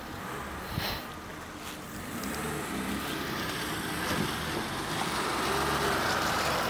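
Off-road vehicle's engine running as it drives slowly over a rough forest-track obstacle, getting louder as it comes closer, with a single knock about a second in.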